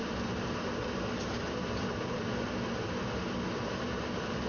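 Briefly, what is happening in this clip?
Steady hum of a ventilation fan, an even whirring noise with a low droning tone that does not change.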